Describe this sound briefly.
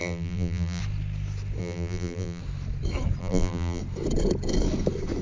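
Concrete foundation blocks being handled: gritty scraping and knocks as a block is slid and lifted off a stack, over a steady low hum.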